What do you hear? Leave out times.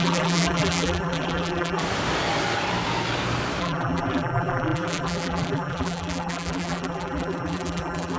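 Yellow Line monorail train running through the station, a steady rumble mixed with road traffic.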